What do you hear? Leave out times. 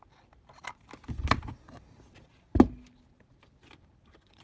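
Handling noises of a small circuit board, its cable and tools on the TV's metal back panel: scattered light clicks and taps.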